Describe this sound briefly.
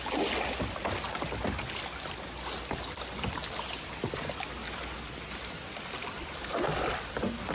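River water rushing and lapping around a bamboo raft being poled downstream.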